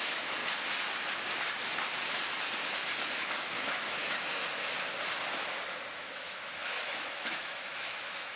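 Freight train of tank wagons rolling past, its wheels clattering over the rail joints. The sound fades gradually from about two-thirds of the way through as the last wagon passes and the train draws away.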